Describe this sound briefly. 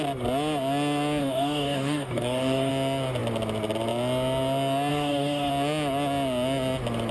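Small two-stroke youth motocross bike engine, heard up close from the bike, revving hard with the throttle.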